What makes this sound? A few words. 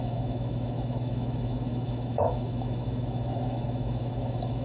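squeeze toy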